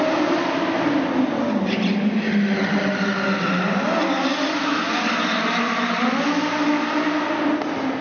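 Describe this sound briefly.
Audi Sport Quattro S1's turbocharged five-cylinder engine revving hard and loud, its pitch repeatedly rising and falling as the car is drifted, with tyres squealing on the floor.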